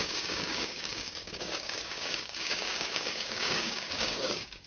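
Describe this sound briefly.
Clear plastic packaging crinkling and rustling as hands unwrap a bundle of bagged diamond-painting drills.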